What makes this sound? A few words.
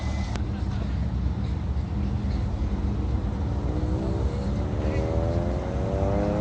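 car engine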